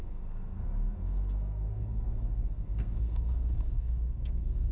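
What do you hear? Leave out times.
Car driving, heard from inside the cabin.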